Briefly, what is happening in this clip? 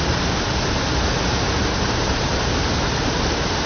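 Steady rush of running water.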